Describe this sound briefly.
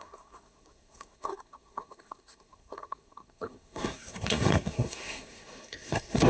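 Close handling noise: scattered light clicks and scraping rustles.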